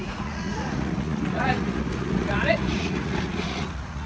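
A road vehicle passing, a low rumble that builds over the first couple of seconds and holds, with a few faint voices above it.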